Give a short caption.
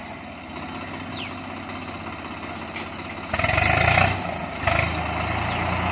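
Diesel tractor engines running under load as the tractors drive over dry stalks.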